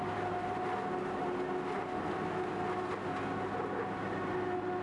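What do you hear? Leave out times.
Claas Jaguar 970 self-propelled forage harvester running under load while chopping maize, a steady whine over its engine, with a tractor running alongside.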